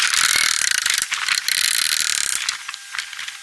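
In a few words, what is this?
snow crunching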